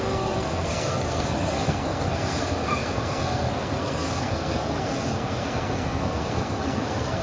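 Interior running noise of an H set (OSCar) double-deck electric train car: a steady rumble and hiss of wheels on rails, with a few faint brief tones.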